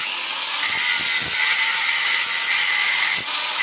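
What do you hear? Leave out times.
Small electric grinder's abrasive wheel spinning, with a soldering iron's copper bit held against it: a steady grinding hiss over a high motor whine, dipping briefly a few times. The corroded bit is being ground back to a clean point.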